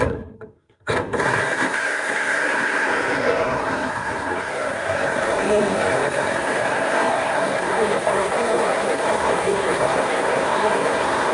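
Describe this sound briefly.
Reciprocating saw with a fine 150 mm metal-cutting blade running steadily as it cuts through the sheet-steel panel of a van's rear door.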